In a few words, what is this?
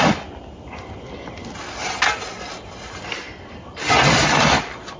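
shovel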